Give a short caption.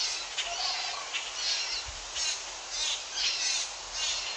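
Small birds chirping and singing in a string of short, high, warbling calls.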